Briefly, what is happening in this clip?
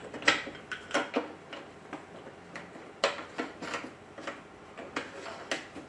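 Hard plastic plumbing fittings clicking and knocking as 1-inch threaded adapters are fitted onto a water-treatment bypass valve.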